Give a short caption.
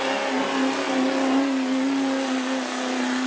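A 2008 Chevrolet Duramax 6.6-litre V8 turbo-diesel pickup is running hard under load, pulling a weight-transfer sled.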